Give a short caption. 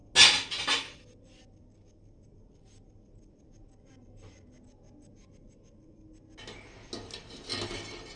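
Metal utensil clinking and scraping against a steel pot of sugar syrup.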